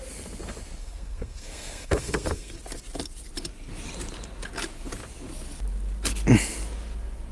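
Scattered knocks and clicks of hands and tools working on the car's interior trim, the loudest a knock about six and a half seconds in.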